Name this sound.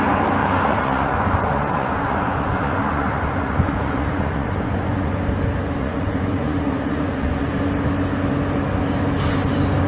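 diesel locomotive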